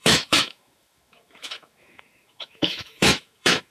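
Plastic water bottle, partly filled, hitting a hardwood floor in a failed bottle flip: two sharp knocks just after the start as it lands and falls over, then three more knocks near the end.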